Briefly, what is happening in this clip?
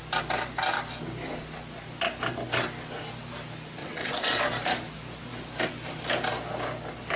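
Scattered faint clicks and rustles of hands plugging SATA data and power cable connectors onto an SSD and moving the cables about inside a desktop computer case.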